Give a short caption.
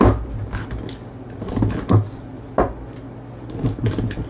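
Stiff cardboard boxes handled by hand.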